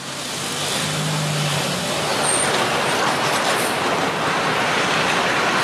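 Steady city street traffic noise, fading in from silence over the first half-second.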